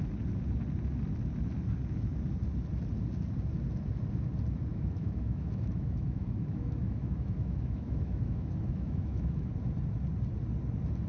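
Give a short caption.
Airbus A330-200 taking off and climbing, heard from inside the cabin over the wing: a loud, steady, deep rumble of the jet engines at takeoff power and the rushing air.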